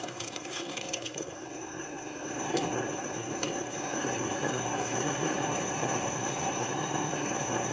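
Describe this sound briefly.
Bandsaw running steadily, its blade cutting thin lite plywood in a string of short cuts, each heard as a burst of rasping hiss over the motor's hum.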